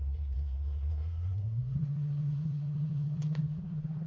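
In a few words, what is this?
motor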